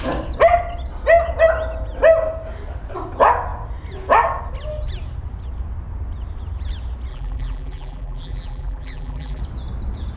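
A dog barking about seven times in short, sharp barks over the first four or five seconds, the last two falling in pitch. After that, small birds chirp faintly.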